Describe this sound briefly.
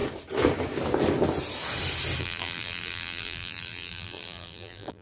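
Air hissing out of an inflatable vinyl bear-face chair as it is squashed and folded flat to deflate it, with rustling of the plastic. The hiss settles into a steady rush.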